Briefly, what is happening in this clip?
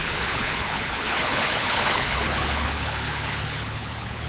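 Traffic on a rain-soaked road: a steady hiss of rain and tyres on wet pavement, swelling and fading several times as vehicles pass, over a low engine rumble.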